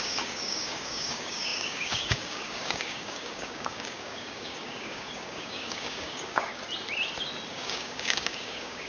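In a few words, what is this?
insect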